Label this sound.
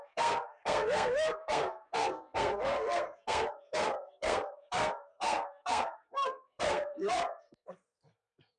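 dog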